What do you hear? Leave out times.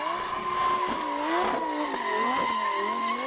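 Lamborghini Huracán drift car's engine revving up and down in quick swoops as it spins donuts, over a steady, high-pitched tyre squeal.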